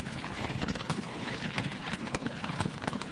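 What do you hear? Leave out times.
Aerial firework shells bursting in a continuous barrage: dense, overlapping bangs and crackle with no pause.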